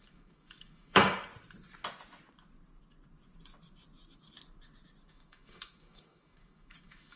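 Hand work on wiring: one sharp snap about half a second in and a smaller click just after, then light clicks, scratching and rustling of wires and small hand tools.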